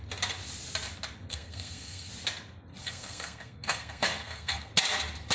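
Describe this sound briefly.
Aluminium folding camping table being handled: the slatted tabletop and the aluminium frame poles clatter and click, with irregular sharp knocks of metal on metal and rattling of the slats.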